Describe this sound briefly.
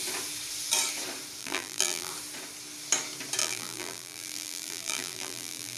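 Chicken curry frying in a steel kadai.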